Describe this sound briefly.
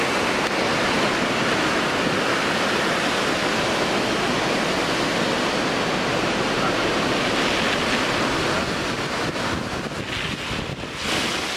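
Steady rush of wind on the microphone and breaking surf, heard from a car driving along the water's edge on a sandy beach.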